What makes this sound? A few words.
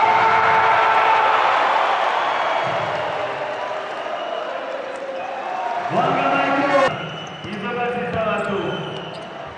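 basketball game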